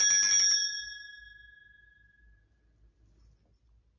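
Small brass hand bell shaken rapidly for under a second, then left to ring out, its tones fading away over about two seconds.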